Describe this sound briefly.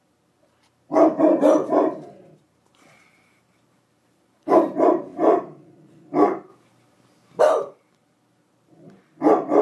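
A beagle–Queensland heeler mix and a Great Pyrenees puppy barking in repeated bouts of quick barks with short pauses between: an alarm at someone at the door.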